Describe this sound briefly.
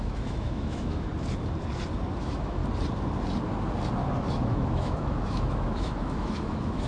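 Busy outdoor walkway ambience: indistinct chatter of passers-by over a low rumble.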